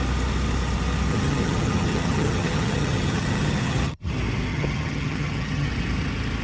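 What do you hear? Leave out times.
Motor tricycle engine running steadily while riding, with a strong low rumble and road and wind noise, heard from the passenger seat.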